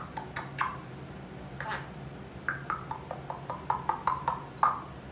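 African grey parrot making a quick run of short clicks and brief chirps, several of which drop slightly in pitch. Near the end comes a loud breathy hiss lasting about half a second.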